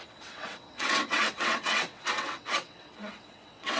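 Hand saw cutting through a thick green bamboo tube in quick back-and-forth strokes: a run of strokes from about a second in, a short pause, then the sawing starts again near the end.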